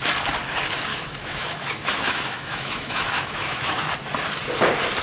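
A plastic-gloved hand kneading marinated beef slices in a stainless steel bowl: irregular wet squishing of the meat and crinkling of the plastic glove.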